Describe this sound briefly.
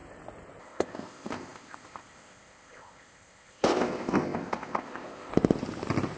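Winda Speed Racer (P5398) ten-shot fireworks cake firing aerial shells.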